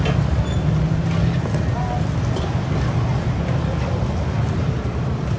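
Steady street background noise with a low hum, over which come light rustles and a few faint clicks as crisp fried chicken skin is scooped with a gloved hand into a stainless steel bowl.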